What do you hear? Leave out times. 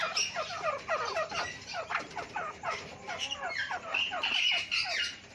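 Grey francolins and their small chicks calling: a fast, continuous run of short, falling chirps.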